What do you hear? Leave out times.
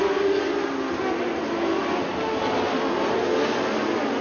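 Mod Lite dirt-track race car engines running at racing speed.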